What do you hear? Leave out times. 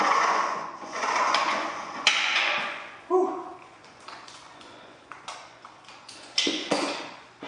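A home-gym low-row cable and weight stack working through glute kickback reps.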